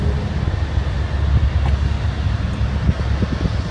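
Wind rumbling on a handheld phone microphone outdoors, with a few faint ticks about three seconds in.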